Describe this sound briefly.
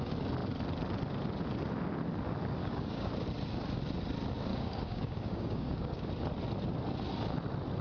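Dirt bike engine running under throttle while riding a rough forest trail, heard through a helmet camera's microphone.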